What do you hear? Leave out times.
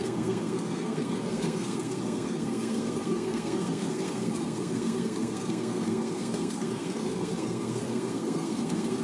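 Diced pork and mixed vegetables frying in a nonstick pan: a steady sizzle over a constant low hum.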